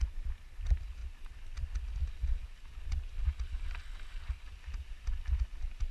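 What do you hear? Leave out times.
Mountain bike rolling along a gravel dirt road: tyres crunching over loose gravel and the bike clattering with many short sharp ticks over bumps, over a steady low rumble.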